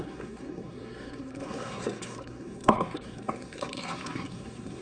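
Red Kool-Aid-sweetened pickle juice pouring from a glass jar into a bowl, with a sharp knock about three seconds in.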